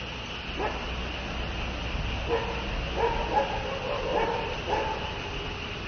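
Several dogs barking together in a group, a string of short barks and longer drawn-out yelps about a second apart.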